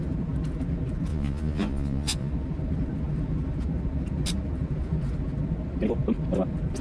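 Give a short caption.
Steady low hum of a ship's machinery.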